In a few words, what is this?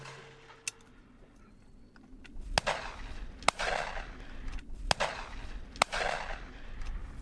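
shotgun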